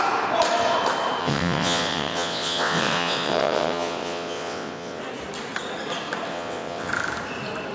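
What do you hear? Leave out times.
Table tennis ball clicking off the paddles and bouncing on the table in a large, echoing hall, over a steady run of people's voices.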